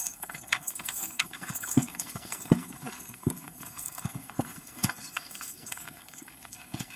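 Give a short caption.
Hooves of a horse pulling a loaded cart, clip-clopping on a dirt track as an uneven run of knocks.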